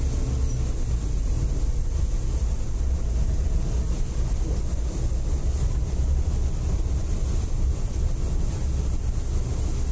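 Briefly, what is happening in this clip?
A sleeper bus driving, heard from inside the cabin: a steady low engine and road rumble with a constant hiss over it, and a horn sounding faintly now and then.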